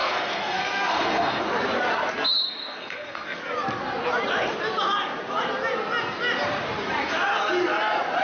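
Spectators talking and calling out together, echoing in a gymnasium, with a short high whistle blast about two seconds in as the referee starts a youth wrestling bout.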